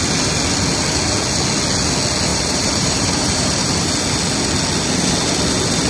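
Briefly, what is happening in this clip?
MIG welding arc giving a steady, even hiss as a carriage-mounted torch runs a continuous bead along a steel plate.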